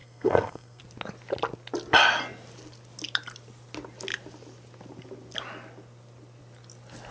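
Close-miked eating sounds: a sip from a mug, then chewing and swallowing spoonfuls of chocolate layer cake, with scattered wet mouth clicks and smacks. One louder, longer rush of sound comes about two seconds in.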